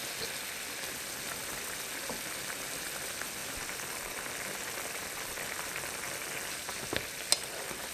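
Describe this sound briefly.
Food sizzling as it fries in a pan.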